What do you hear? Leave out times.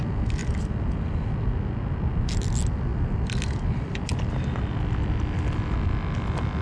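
Steady low rumble of wind buffeting the microphone, with a few short clicks and a brief scrape as a spinning reel is handled.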